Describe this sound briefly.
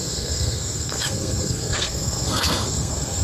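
Steady high-pitched insect chorus.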